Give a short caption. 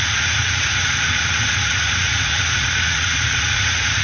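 Piper Warrior's four-cylinder Lycoming engine and propeller running at steady power in flight, a low drone under a heavy, even rush of airflow over the externally mounted microphone.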